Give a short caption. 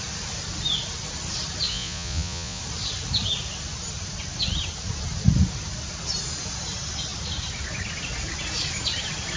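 Outdoor ambience of small birds chirping, many short, quick high chirps scattered throughout, over a steady low rumble and a steady high whine. A few dull low thumps.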